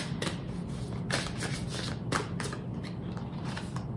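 A deck of tarot cards being shuffled by hand, passed from one hand to the other: faint, irregular soft flicks and slaps of the cards.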